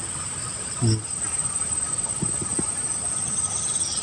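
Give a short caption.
Insects keeping up a steady, high-pitched drone, one continuous tone.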